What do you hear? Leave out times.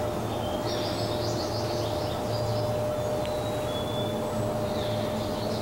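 Outdoor field ambience.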